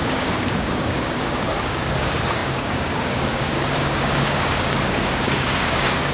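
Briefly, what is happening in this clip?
Motor yacht engines droning low and steady over the rush of their wakes and wind on the microphone.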